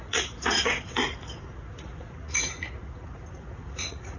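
Metal chopsticks clinking against a small glass bowl: a quick run of three or four clinks in the first second and a half, another about halfway, and two more near the end.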